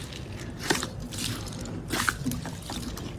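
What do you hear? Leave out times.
Clear pink slime being pressed and squeezed by hand in a bowl: wet squishing with many sharp, irregular crackles and pops as air pockets burst.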